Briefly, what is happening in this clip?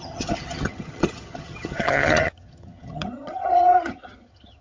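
Sheep bleating.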